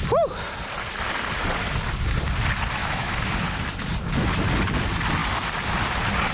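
Wind buffeting a helmet-mounted microphone and skis hissing and scraping over firm snow as a skier pulls away downhill, the hiss growing from about one and a half seconds in as speed builds. A short chirp-like pitched sound comes just under half a second in.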